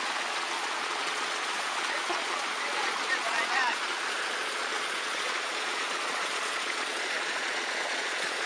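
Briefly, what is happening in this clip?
Small creek water running over rocks and a fallen-log jam in a little cascade, a steady rush of water.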